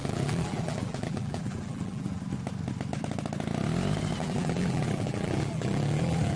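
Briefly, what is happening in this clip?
Trial motorcycle engine running, its pitch rising and falling with the throttle, with people talking in the background.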